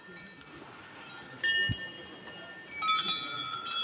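Metal bells struck and ringing: one strike about one and a half seconds in, then several more from about three seconds in, their tones overlapping and ringing on. A low thump comes just after the first strike.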